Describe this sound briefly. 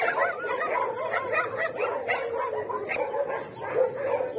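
Many dogs barking and yipping at once in a continuous, overlapping din, with a few whimpers among them.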